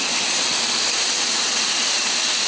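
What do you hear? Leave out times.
A person blowing by mouth into the valve of an inflatable sleeping mat (a Litthing mat).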